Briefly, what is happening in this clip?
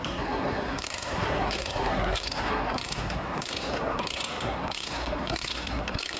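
Ratchet head of a torque wrench clicking in many quick, repeated strokes as it tightens the connecting-rod big-end nuts of a Toyota 5L engine. This is the initial torque stage, before the nuts are turned through a further 90 degrees.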